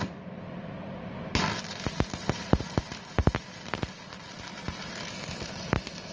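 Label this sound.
arc welding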